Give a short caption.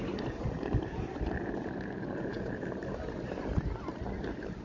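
Wheeled suitcases rolling over concrete pavement, with footsteps: a continuous low rumble broken by many small irregular knocks.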